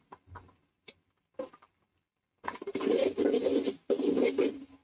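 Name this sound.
ladle stirring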